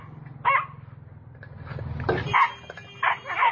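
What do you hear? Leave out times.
A dog barking in quick runs of short, sharp barks during a scuffle, with two stretches of low, steady rumble between the runs.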